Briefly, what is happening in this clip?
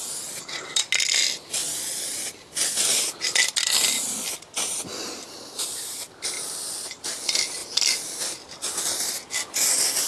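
Aerosol spray can of car paint hissing in short bursts with brief breaks between them as the can nears empty.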